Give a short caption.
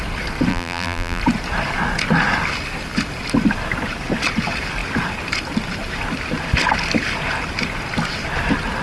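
Water splashing and sloshing close around a paddled kayak, a steady run of small irregular splashes, heard through a GoPro sitting just above the waterline.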